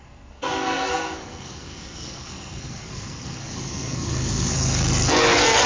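BNSF diesel freight locomotives passing close by, their engine rumble growing louder as they approach. The locomotive air horn sounds a short chord about a second in, then a louder, held chord near the end.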